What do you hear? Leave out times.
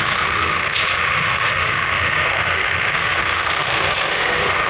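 Swaraj 843 tractor's three-cylinder diesel engine running steadily under load while it pulls a disc plough through hard, dry soil.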